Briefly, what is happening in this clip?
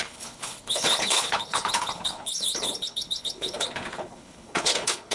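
Homemade chain-reaction contraption of plastic toys running: a string of sharp plastic clicks and knocks.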